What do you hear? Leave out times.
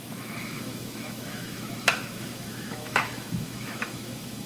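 Irregular light clicks and taps of small plastic toys being knocked about by a crawling baby, a plastic ball against a plastic elephant toy.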